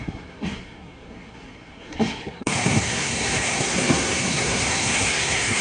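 Express train running on the track, heard from on board: its wheels knock over rail joints at uneven intervals. About two and a half seconds in, the sound switches abruptly to a loud, steady rushing hiss, with the wheel knocks still heard beneath it.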